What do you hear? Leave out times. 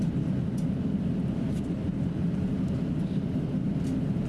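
Airbus A350-900 taxiing, heard inside the passenger cabin: its Rolls-Royce Trent XWB engines at taxi power give a steady low rumble, with a few faint ticks.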